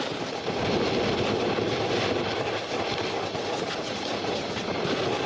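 Snowboard base sliding over packed snow, a steady grainy scraping rumble carried through the board itself.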